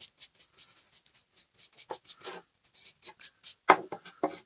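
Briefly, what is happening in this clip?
Paintbrush bristles scratching over a carved walnut knife handle while finish is brushed on: quiet, uneven bursts of brushing, with a few sharper clicks in between.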